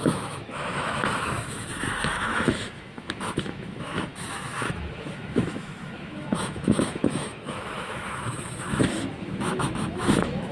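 Pencil scratching on paper as lines are drawn, in short strokes with scattered light ticks.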